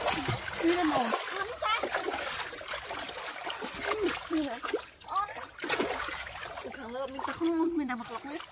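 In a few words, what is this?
water splashing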